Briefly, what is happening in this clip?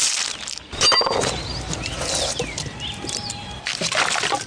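Freshwater snails poured and tumbling into a woven bamboo basket, rattling in several short bursts. Birds call in the background, with a few thin whistled notes between the bursts.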